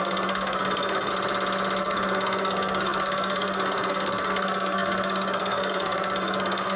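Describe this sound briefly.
Film projector running: a steady mechanical hum with several fixed tones, unchanging throughout.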